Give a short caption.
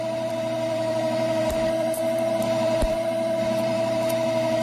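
Old Soviet DC electric motor running with a steady, high-pitched hum, one strong tone over a few lower ones. A few sharp clicks come through it as a wire lead is touched against its terminals.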